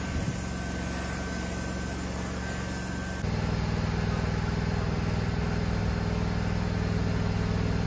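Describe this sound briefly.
Engine-drive welding machine running steadily while a 7018 stick electrode lays build-up weld passes, with the arc's crackle over the engine.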